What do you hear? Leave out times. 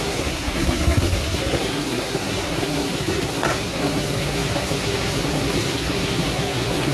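Heavy rain and wind of a severe thunderstorm, a steady hiss.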